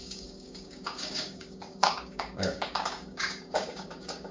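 Handling of a spool of 3D-printer filament in its clear plastic wrapping: irregular clicks, knocks and plastic rustling, with a sharp click at the start. A steady low hum runs underneath.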